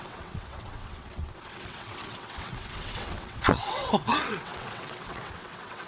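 Heavy rain drumming on a car's roof and windscreen, heard from inside the car as a steady hiss with many small low thuds. A brief voice-like exclamation about three and a half seconds in.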